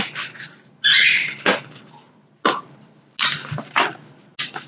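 Sheets of patterned scrapbooking paper rustling and flapping as they are handled and turned over. The sound comes in several short bursts, with a few sharp taps between them.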